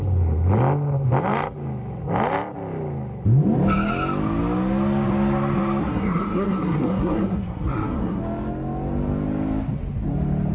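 BMW E92 M3's 4.0-litre V8 revved in about three quick blips, then accelerating hard in a long pull heard from inside the cabin, starting suddenly about three and a half seconds in. The engine note dips and climbs again about seven and a half seconds in.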